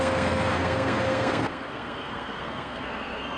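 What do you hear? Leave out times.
Steady city traffic noise with a constant low hum and a faint steady tone.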